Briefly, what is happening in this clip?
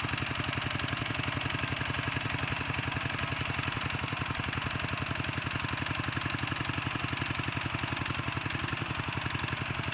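Kubota walk-behind tractor's single-cylinder diesel engine running steadily with a fast, even chugging.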